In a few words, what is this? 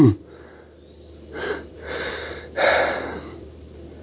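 cough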